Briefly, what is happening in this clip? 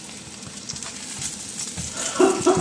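An egg sizzling softly in butter in a frying pan as it is scrambled with a silicone spatula. There are a few short knocks and scrapes of the spatula.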